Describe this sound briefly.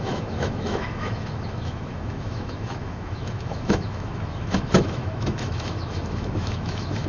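A wooden board being worked loose and pulled out from under the propane fridge's components, with scattered sharp knocks and clicks of wood against the compartment.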